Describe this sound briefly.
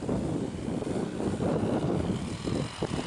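Wind buffeting the microphone.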